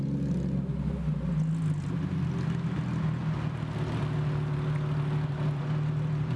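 Porsche 911 GT3's flat-six engine running at low revs as the car pulls slowly away, a steady note with small rises and dips in pitch.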